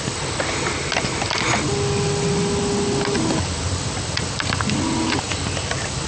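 Video camera being handled while it zooms in: scattered small clicks, and a thin steady whine for about a second and a half starting about one and a half seconds in, typical of the lens zoom motor.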